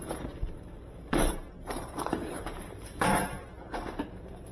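Two sharp metallic clanks about two seconds apart, with a few lighter knocks between, as the refrigerator's grille is handled, over a steady low hum.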